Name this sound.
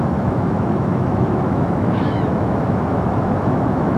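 ambient noise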